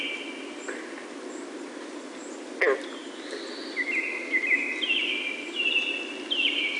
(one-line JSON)
{"title": "Mikisew Provincial Park, Ontario, Canada - Beaver pond ambience", "date": "2016-07-20 20:30:00", "description": "Pond ambience including several beaver tail warning slaps. Frogs interject. A sawyer beetle larva is chewing away on a log nearby. Telinga stereo parabolic microphone with Tascam DR-680mkII recorder.", "latitude": "45.82", "longitude": "-79.52", "altitude": "369", "timezone": "America/Toronto"}